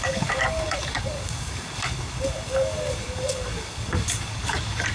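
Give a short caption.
A bird calling in short, low, repeated phrases, with a few sharp clicks or knocks.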